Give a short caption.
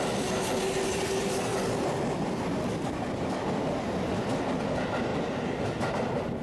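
Seibu 20000 series electric train pulling away from a station: its traction motors whine in several tones that rise slowly in pitch as it gathers speed, over the rumble and clatter of wheels on the rails.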